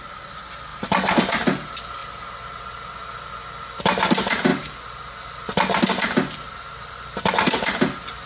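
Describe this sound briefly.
Axon EZ-100 shrink-sleeve applicator running through its cycle.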